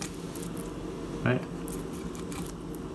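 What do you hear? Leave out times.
Fillet knife scraping along a branzino's backbone, a run of light, irregular clicks and scratches as the blade rides over the bones.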